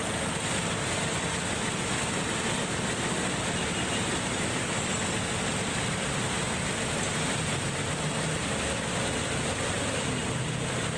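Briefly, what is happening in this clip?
A motorcycle being ridden: the engine running steadily under a constant rush of wind and road noise on the microphone.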